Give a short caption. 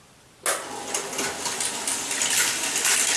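Tinplate O-gauge model electric locomotive running on three-rail tinplate track, a loud metallic clattering rattle of wheels and motor.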